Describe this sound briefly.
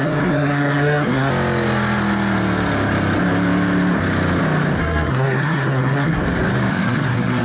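Dirt late model race car's V8 engine heard from inside the car, running hard with its note falling and rising through the turns over heavy wind and track noise. The car is running on a completely flat tyre.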